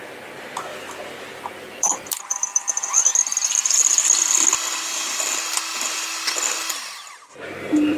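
Electric hand mixer whipping egg whites in a glass bowl. It switches on with a click about one and a half seconds in, runs with a high whine and the rattle of the beaters for about five seconds, then stops.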